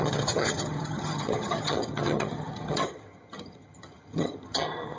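Ratchet strap being released: a run of quick metallic clicks and rattles, with one sharp clack about three seconds in, then a few scattered knocks.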